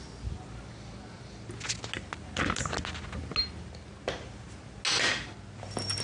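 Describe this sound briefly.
Knocks and clatter of a small engine's air filter element and plastic airbox parts being handled, about ten separate hits spread out, a few with a brief high ring.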